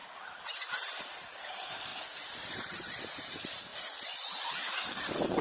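Electric 1/8-scale RC buggy driving and jumping the ramps, with a steady high hiss. A louder, fuller rush of noise comes in near the end.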